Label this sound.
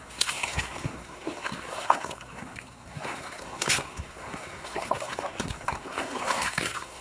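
lake waves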